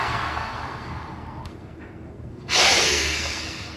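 A man breathing slowly and deeply in meditation: two long breaths, the second about two and a half seconds after the first, each loud at the start and trailing off over about a second and a half.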